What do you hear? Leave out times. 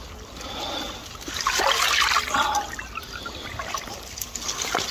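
Water trickling and splashing with the rustle of wet weed and twigs as someone wades through a weedy, silty shallow and moves branches by hand.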